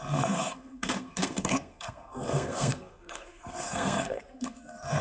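A chainsaw file rasping across the cutters of a chainsaw chain in repeated strokes, about one a second: hand-sharpening the chain.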